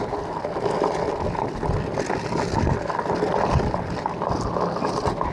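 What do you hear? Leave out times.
Bicycle riding on a paved road: wind buffeting the microphone and tyre rumble, with many small clicks and rattles from the bike.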